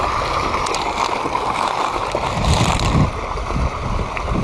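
Wind rumbling on the microphone, with a brief hiss about three seconds in.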